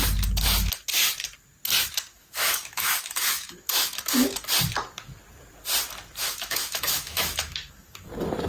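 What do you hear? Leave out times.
A trigger spray bottle misting a houseplant's leaves: a long series of short, hissing sprays, one after another.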